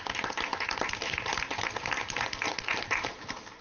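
Applause from people in the meeting room: many overlapping hand claps that thin out near the end.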